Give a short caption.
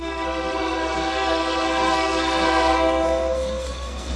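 Diesel locomotive's multi-note air horn sounding the grade-crossing warning.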